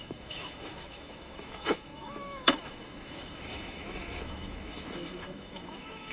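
Steady high-pitched trilling of insects in the surrounding trees. Two sharp clicks stand out, one about one and a half seconds in and another under a second later.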